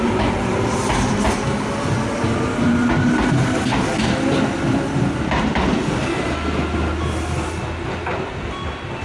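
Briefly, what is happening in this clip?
A six-car electric commuter train pulls away from the platform. Its motors whine in several tones that rise in pitch as it gathers speed, and the wheels clack over rail joints.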